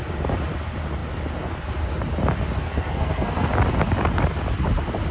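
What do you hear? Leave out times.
Wind buffeting the microphone over the steady low rumble of a heavy engine.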